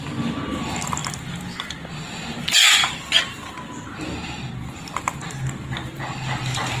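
Cooked chana masala being spooned into a serving bowl: faint clinks and scrapes of the ladle, with one loud, short, sharp sound about two and a half seconds in and a weaker one just after.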